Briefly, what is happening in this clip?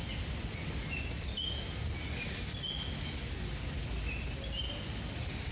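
Outdoor ambience.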